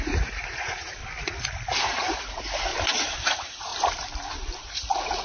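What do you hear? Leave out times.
Water splashing and sloshing as a person wades through a shallow muddy pool, with a few sharp clicks and a low rumble underneath.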